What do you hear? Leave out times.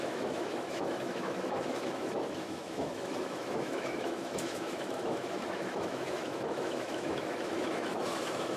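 Water-powered wool carding machine running.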